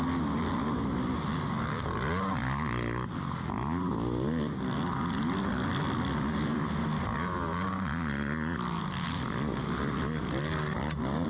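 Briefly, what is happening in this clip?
Yamaha YFZ450R race quads' single-cylinder four-stroke engines revving hard, their pitch rising and falling again and again as the riders work the throttles and shift through the gears, with more than one engine heard at once.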